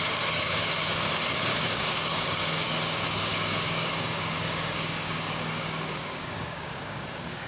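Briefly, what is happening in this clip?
Boiler blowdown on a 7.5-inch gauge live steam locomotive: steam and water blast from the open blowdown valve in a loud hiss. The hiss slowly dies away as the last boiler pressure, already below 40 psi, bleeds off.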